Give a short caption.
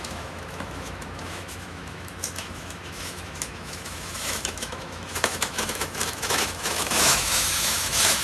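Expanded polystyrene foam shipping case being opened by hand.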